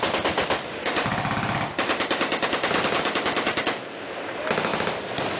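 Machine guns firing long, rapid bursts of automatic fire, with more than one gun going at a time. A short lull comes about three and a half seconds in, then shorter bursts start again.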